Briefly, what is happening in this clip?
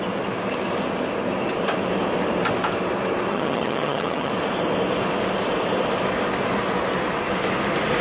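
A car driving at steady speed on a paved road: an even hum of engine and tyre noise. A single sharp knock sounds late on.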